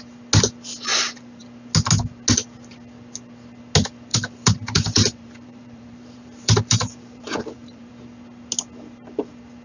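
Computer keyboard typing in short bursts of clicks with pauses between, over a faint steady low hum.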